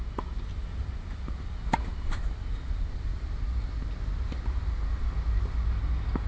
tennisbaan, verkeer
tennis court